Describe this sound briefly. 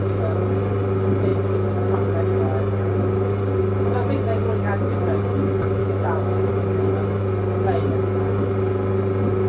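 Servis Quartz Plus washing machine running its distribute stage after draining the main wash, the drum turning with a steady hum.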